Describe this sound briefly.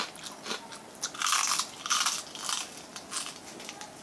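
Close-miked biting and chewing of crispy fried chicken: the battered skin crunches in irregular bursts, with a few louder bites spread through.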